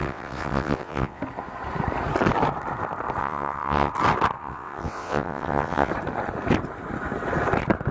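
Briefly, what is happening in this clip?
A dishwasher's wash cycle heard from inside the tub through a waterproof camera: water jets spraying and splashing against the camera and racks, loud and churning, with frequent irregular knocks.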